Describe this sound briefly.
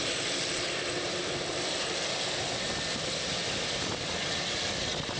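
Boeing 787-9 Dreamliner's jet engines running at taxi power as the airliner rolls past, a loud steady rush with a faint whine.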